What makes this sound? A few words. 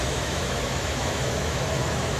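jet engine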